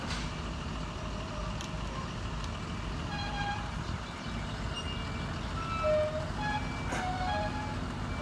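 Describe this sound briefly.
Crawler crane's diesel engine running steadily while it holds a concrete bridge beam in the air.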